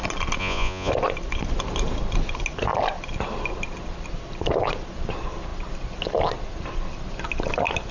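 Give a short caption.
Close-miked chewing with the mouth closed, a run of small wet clicks.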